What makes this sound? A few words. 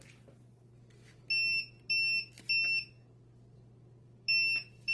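printer buzzer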